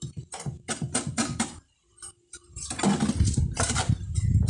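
Small metal hand trowel scraping and stirring a sand-and-cement mortar mix against the sides of a plastic tub. There is a run of quick strokes, then about three seconds in the mixing turns louder and more continuous.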